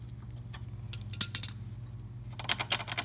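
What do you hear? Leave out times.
Scattered metallic clicks and clinks of a Buell XB rear footpeg's retaining clip and pin being worked off by hand.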